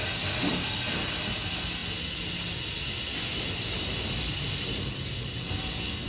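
Tobu 9000 series electric train pulling away slowly: a steady hiss with thin high whining tones from its chopper-controlled drive, and its motor bogie rolling over the rails. The sound drops off near the end.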